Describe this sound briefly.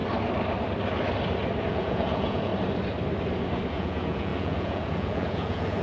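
Diesel locomotives of a Canadian Pacific freight train running in a steady drone as they pull the train up the grade out of a spiral tunnel.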